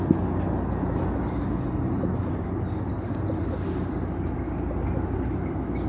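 Small birds chirping, with a quick trill about halfway through, over a steady low background rumble.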